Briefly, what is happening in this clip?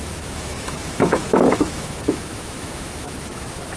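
Scattered sharp knocks and rattles of fishing gear and a landing net handled against a plastic fishing kayak.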